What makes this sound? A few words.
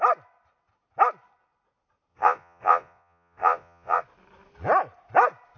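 raccoon dog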